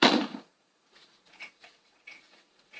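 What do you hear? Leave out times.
Ratchet wrench with a spark-plug socket clicking in short irregular runs while an old spark plug is worked loose.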